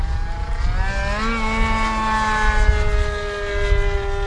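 Propeller and motor of an F3A aerobatic radio-controlled model airplane in flight. The whine wavers in pitch, climbs about a second in, then holds steady and eases slightly lower near the end as the plane flies its maneuvers.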